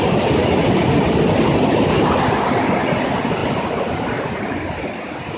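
Steady rushing noise with no distinct calls, swelling about half a second in and fading near the end.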